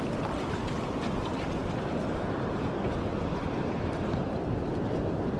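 Steady wind rumbling on the microphone over surf washing up the beach.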